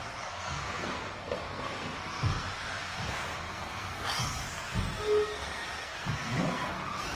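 Electric 1/10 4wd RC race buggies running on a carpet track: a high motor whine rises as one passes close about halfway through, over the general noise of the pack. Two low thumps come near the middle.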